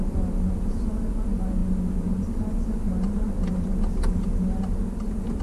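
Inside a moving or idling Peugeot 308: steady engine and road rumble with a low hum. A few faint clicks come in the second half.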